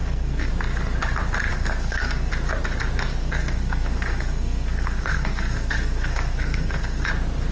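A deck of tarot cards being shuffled by hand: a quick, irregular run of soft card clicks and slaps, over a steady low hum.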